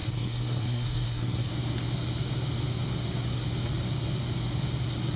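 Steady low background hum of the room, with a brief faint tick near the end.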